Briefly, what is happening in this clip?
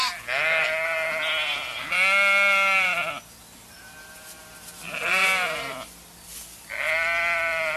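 Several domestic sheep bleating again and again, one call after another with short gaps.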